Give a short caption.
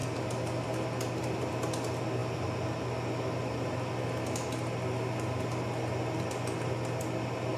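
A steady mechanical hum throughout, with faint, scattered taps of typing on a MacBook Air M1 keyboard over roughly the first two-thirds.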